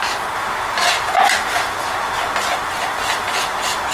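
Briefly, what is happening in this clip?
A stir stick scraping acrylic pour paint out of a plastic cup.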